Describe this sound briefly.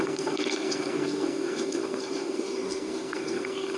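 Baseballs popping into leather gloves during a game of catch: sharp, single pops at irregular intervals, several from different distances, over a faint steady hum.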